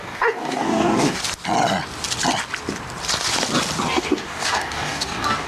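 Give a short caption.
A Boston terrier–pug mix dog barking and growling in play over a ball.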